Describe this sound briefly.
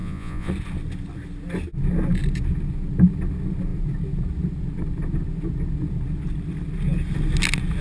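Steady low rumble of wind and water around a small fishing boat.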